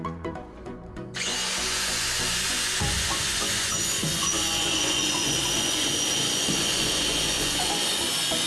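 Corded DeWalt high-speed rotary tool starting up about one and a half seconds in and running steadily with a high whine as it cuts into cast aluminum, freeing a freshly cast motor spool from the rest of the casting. The sound tails off near the end.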